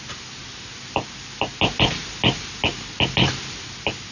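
Stylus tapping and clicking on a tablet screen while handwriting: about nine short, light taps in quick, irregular succession, starting about a second in.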